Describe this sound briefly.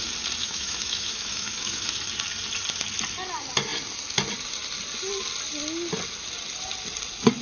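Sliced red onions sizzling in hot ghee in a large aluminium cooking pot: a steady frying hiss that slowly eases as the onions cook.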